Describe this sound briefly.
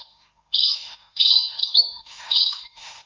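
Sparrow chirping.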